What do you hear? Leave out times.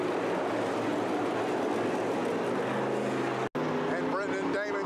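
Dirt-track SportMod race cars' V8 engines running at slow caution pace, with people's voices over them for the first two-thirds.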